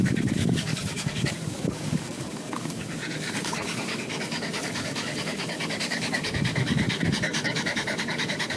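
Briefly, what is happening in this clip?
Shiba Inu panting in quick, steady breaths with its mouth open.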